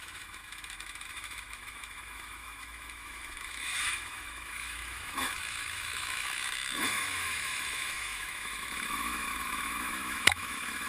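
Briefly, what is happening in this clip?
ATV engine running under the rider, its pitch rising and falling as the throttle is worked on a rough trail, with a few sharp knocks and clatter as the machine jolts over the rocks.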